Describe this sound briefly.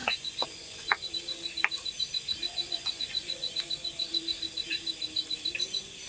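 Cooking utensils clicking, knocking and scraping against a pot and plate, in scattered strokes.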